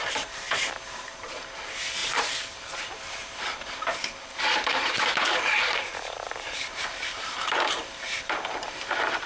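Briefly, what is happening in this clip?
A chimney inspection camera scraping and rubbing against the flue tile walls as it is lowered down the flue.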